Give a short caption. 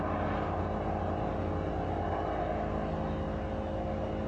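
Distant loaded oil freight train rumbling steadily.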